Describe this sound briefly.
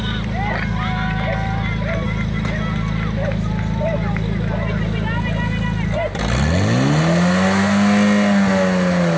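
Portable fire pump engine idling.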